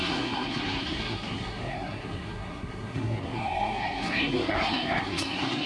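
Mitsubishi elevator car travelling upward, heard from inside the car as a steady low rumble of the moving car.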